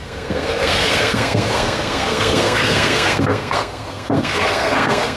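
Footsteps knocking on stone stair treads, with rustling in between, as someone climbs a narrow stone tower staircase.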